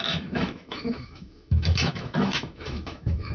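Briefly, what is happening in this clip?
Overhead caravan cupboard doors being lifted open and handled: irregular clicks of latches and knocks of the wooden doors, with a few louder thuds.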